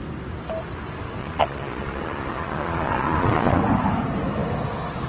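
Outdoor traffic noise of a vehicle going by, swelling to a peak about three seconds in and then fading. A single short click comes about a second in.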